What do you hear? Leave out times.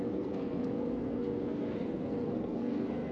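Steady mechanical hum of an underground rail station, with two constant low tones over a noisy background haze.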